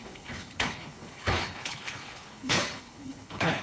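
Four light knocks and clicks of objects being handled and set down on a kitchen countertop, the last two the loudest.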